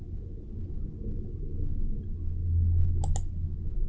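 A computer mouse clicking once, sharply, a little over three seconds in, over a low steady hum.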